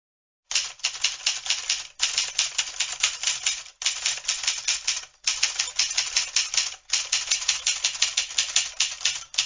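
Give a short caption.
Manual typewriter typing.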